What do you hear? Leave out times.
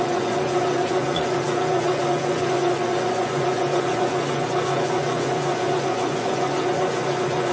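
Grizzly G9972Z benchtop metal lathe running at steady speed, its motor and gear drive giving a constant, even hum with a few fixed tones while the spindle turns brass stock in a four-jaw chuck.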